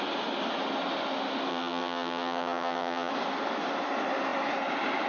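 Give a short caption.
UNIPAVE ASP-075 sensor paver running steadily while paving.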